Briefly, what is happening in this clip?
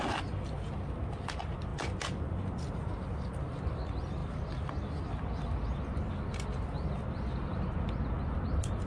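Scattered sharp clicks and short crackling rustles of hands working a potted geranium and its potting soil during repotting, over a steady low rumble.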